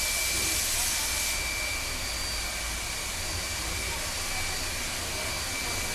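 SNCF 141R 840 steam locomotive hissing steam steadily, with a thin high whine and a low rumble underneath; the hiss eases about one and a half seconds in.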